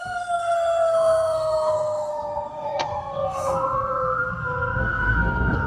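Fire truck siren wailing: it winds up sharply at the start, slides slowly down in pitch for about three seconds, then rises again and begins to fall near the end.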